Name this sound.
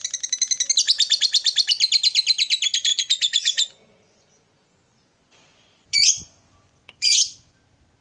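lovebird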